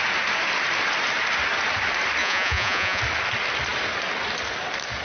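Arena crowd applauding, the applause dying away gradually. From about halfway, low thuds and sharp clicks come through as a badminton rally gets under way.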